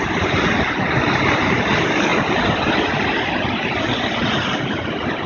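Atlantic surf breaking and washing over rocks, a steady rushing of foaming water that eases a little near the end.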